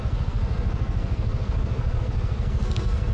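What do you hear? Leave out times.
Yamaha NMAX scooter's single-cylinder engine running at a steady speed under a dense low rumble.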